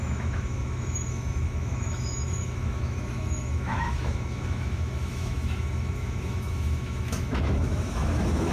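JR 211 series electric train: a steady low rumble and hum, with a sudden loud knock near the end followed by a brief rush of noise.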